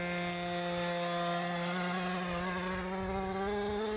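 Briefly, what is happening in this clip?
Two-stroke gas engine of a 1/5-scale RC trophy truck, breathing through a tuned pipe, running at high revs. The pitch drops and climbs back several times as the throttle is lifted and reapplied.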